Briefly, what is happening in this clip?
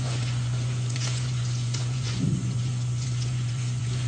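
Pages of a Bible rustling at a pulpit as a passage is looked up, over a steady low hum.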